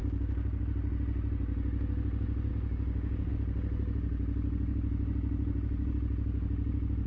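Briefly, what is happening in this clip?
KTM 990 Adventure R's V-twin engine running steadily through Akrapovič exhausts as the bike is ridden off road.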